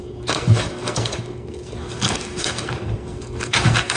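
Slices of bread being laid onto a parchment-lined baking sheet: the parchment paper rustles and the slices tap down, in a few short bursts of handling.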